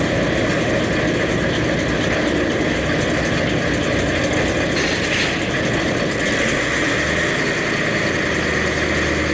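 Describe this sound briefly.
Boat engine running steadily under a constant hiss.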